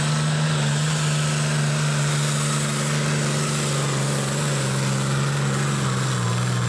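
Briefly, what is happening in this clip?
A modified pulling tractor's engine runs flat out at steady revs under load, dragging the weight-transfer sled.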